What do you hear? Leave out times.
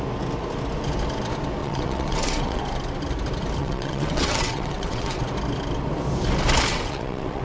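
Inside a Suzuki Every kei van through a dashcam microphone.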